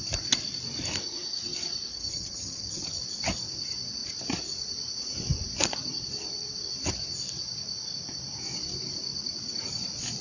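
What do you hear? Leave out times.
Machete blade striking and digging into the soil in irregular knocks and scrapes, over a steady high-pitched insect chorus.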